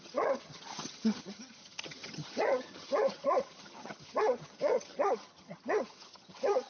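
A hound baying on a scent trail: about nine short barks, each rising and falling in pitch, given singly and in quick pairs.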